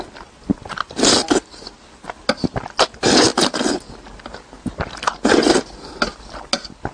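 A person slurping instant noodles (Indomie) in broth off chopsticks, in loud wet bursts about every two seconds, with small chewing clicks between.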